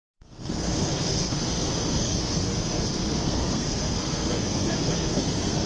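Steady outdoor street noise with a strong hiss and a low rumble, starting suddenly about half a second in; no single event stands out.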